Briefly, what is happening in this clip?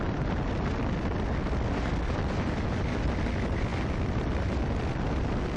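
Loud wind noise on the microphone of a motorcycle riding at road speed, with motorcycle engine sound underneath.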